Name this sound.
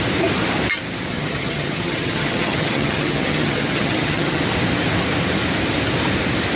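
waterfall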